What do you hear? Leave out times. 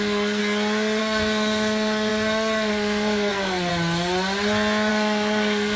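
Gas chainsaw throttled up from idle and cutting wood, its engine pitch dipping as it bogs in the cut.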